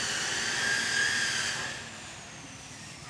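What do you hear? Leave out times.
A sharp click.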